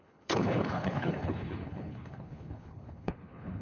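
RPG-7 rocket-propelled grenade launcher firing: a sudden loud blast about half a second in, followed by a long rumbling roar that fades over about three seconds, with a single sharp crack near the end.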